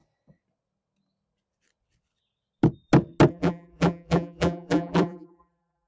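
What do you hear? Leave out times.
A claw hammer drives nails through lead sheet into a plywood cheek.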